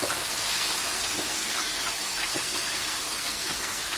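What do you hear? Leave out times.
Cornflour-coated fish pieces frying in hot oil in a frying pan: a steady sizzle, with a few faint clicks of a metal ladle as the hot oil is spooned over the fish.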